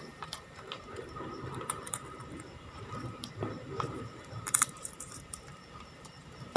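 Ring-necked parakeet pecking at and cracking seeds on a hard tiled floor: faint, scattered beak clicks and taps, with a sharper cluster of clicks about four and a half seconds in.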